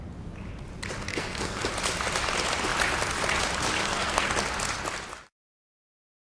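Applause from a small audience at the end of a piano solo, starting about half a second in and cut off abruptly into silence about a second before the end.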